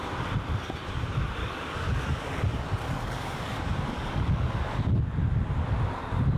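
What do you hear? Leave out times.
Street traffic noise, with wind buffeting the microphone in low, uneven gusts.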